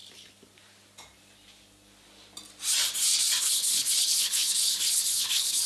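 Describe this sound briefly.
Steel kitchen knife blade stroked rapidly back and forth on a wet 400-grit water stone.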